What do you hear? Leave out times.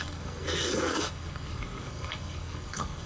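A person eating tteokbokki rice cakes.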